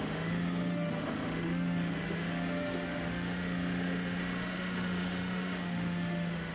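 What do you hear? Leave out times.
Land Rover Defender 110's engine running at low revs as it crawls over a rock step, growing louder as it comes close by.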